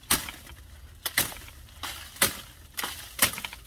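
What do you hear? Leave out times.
Machete chopping repeatedly at a plant stalk.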